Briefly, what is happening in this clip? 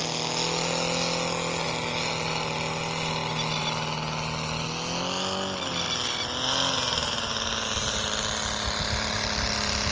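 The engine and propeller of a one-third-scale radio-controlled Blériot XI model aircraft droning in flight. The pitch steps down a few times as it is throttled back.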